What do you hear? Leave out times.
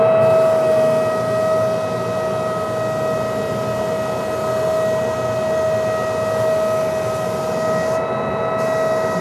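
American Sanders Legend belt floor sander running on hardwood: a steady high motor whine over a rough sanding hiss.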